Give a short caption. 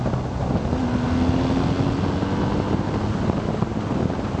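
Steady wind rush over the microphone from a BMW R 1200 GS Adventure at road speed, with the bike's boxer-twin engine running underneath.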